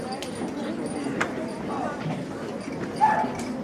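Audience murmuring in a large hall, with sharp, scattered clicks of shoes on the wooden stage and risers as students walk across. A brief voice rises above the murmur about three seconds in, the loudest moment.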